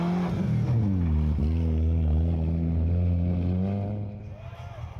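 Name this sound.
car engine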